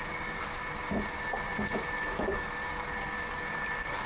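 Lumps of green-chickpea and gram-flour batter dropped into hot frying oil: a few short clicks and plops between about one and two and a half seconds in, over a faint steady sizzle.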